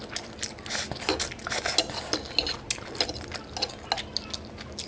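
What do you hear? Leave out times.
Close-miked eating sounds: chewing and smacking on spicy noodles and a momo.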